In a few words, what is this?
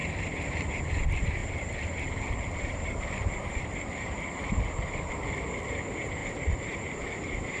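animal chorus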